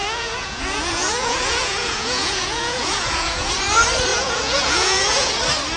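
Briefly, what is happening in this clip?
Several 1/8-scale nitro RC buggies racing together, their small two-stroke glow engines making many overlapping whines that rise and fall in pitch as the cars accelerate and back off.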